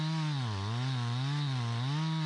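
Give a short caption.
Two-stroke chainsaw cutting into the trunk of a small chestnut tree.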